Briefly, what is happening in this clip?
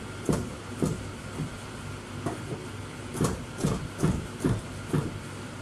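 Chef's knife chopping baby corn on a plastic cutting board.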